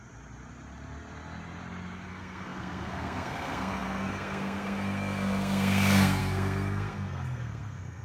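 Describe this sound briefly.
A car and a motorcycle driving past on a road.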